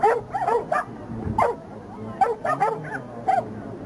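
A small dog barking about a dozen times: short, high barks in quick runs.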